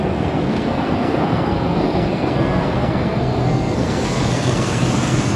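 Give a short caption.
Boat motor running over open water, with steady wind and water rush on the microphone.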